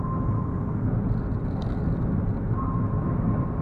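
Ambulance-conversion truck driving at highway speed: steady engine and tyre road noise, with a faint whine that fades in and out and a small click about two seconds in.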